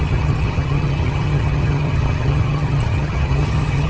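Car engine idling while stationary, a steady low hum heard from inside the cabin.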